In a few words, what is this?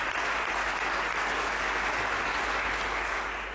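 applause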